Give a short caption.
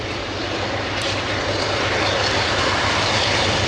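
Amtrak Coast Starlight passenger train.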